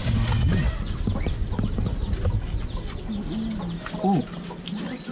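Animal calls: a scatter of short high chirps and squeaks, a louder call about four seconds in, and a sharp knock or clatter near the end.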